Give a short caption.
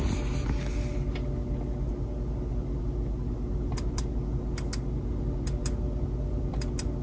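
Irregular sharp clicks from the center console joystick knob of a 2013 Hyundai Equus as it is pushed and turned through the screen menus. The knob runs on a new Grayhill optical rotary joystick encoder with pushbutton, its clicks now registering properly. The clicks sound over a steady low hum in the car's cabin.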